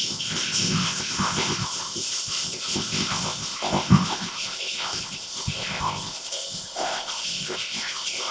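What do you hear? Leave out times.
Clothes being hand-rinsed in a plastic basin, with irregular sloshing and splashing of water.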